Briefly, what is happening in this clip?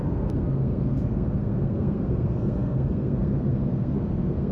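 Airliner cabin noise in flight: a steady low rumble and hiss, with a few faint clicks scattered through it.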